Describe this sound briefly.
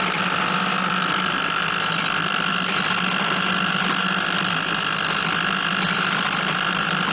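Wooden cat automaton running under a small belt-driven motor.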